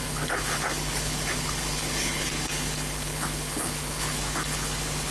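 Pen writing on a paper legal pad: short scratchy strokes as words are written out, with a couple of sharper ticks of the pen tip about halfway through.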